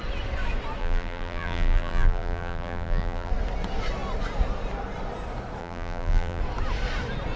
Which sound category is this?
Soundscapes > Urban